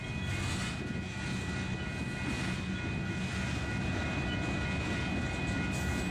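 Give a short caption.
Union Pacific manifest freight train's hopper and tank cars rolling past a grade crossing, a steady, loud rumble and clatter of steel wheels on rail. Steady high-pitched tones ring over the rumble.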